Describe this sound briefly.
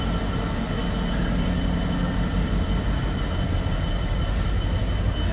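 Class 66 diesel-electric freight locomotive passing close.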